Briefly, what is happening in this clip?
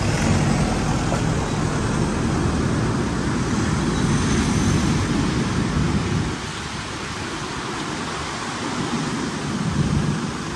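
Engines of Toyota Hilux pickup trucks crawling one after another over a sandy, root-strewn bump.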